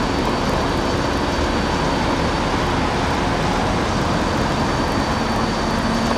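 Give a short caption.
Steady drone of AKN diesel railcars: the engine of a railcar standing close by runs while another approaches slowly.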